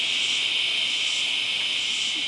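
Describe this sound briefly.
Chorus of insects.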